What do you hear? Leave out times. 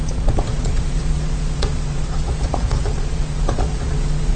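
Typing on a computer keyboard: irregular, quick keystroke clicks over a steady low hum.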